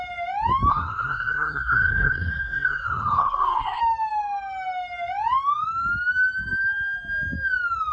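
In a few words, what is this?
siren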